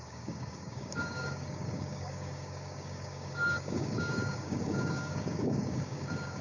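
Hitachi mini excavator's diesel engine running with its travel alarm giving short, evenly pitched beeps on and off from about half a second in, as the machine creeps along on its tracks; a couple of dull knocks come through as well.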